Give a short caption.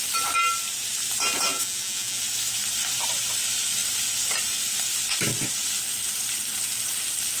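Onions and green capsicum frying in an aluminium pot with a steady sizzle, while a metal spatula scrapes and clinks against the pot in short, irregular strokes as they are stirred.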